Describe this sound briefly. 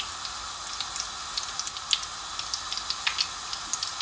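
Breadcrumb-coated tuna fish balls deep-frying in hot oil: a steady sizzle with scattered crackles and pops.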